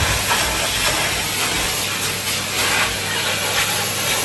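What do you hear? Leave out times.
Numatic Henry cylinder vacuum cleaner running steadily, its suction noise rising and falling as the dust brush attachment is worked over the carpet and furniture.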